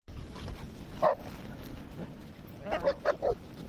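Dogs barking in play: one bark about a second in, then a quick run of four short barks near the end.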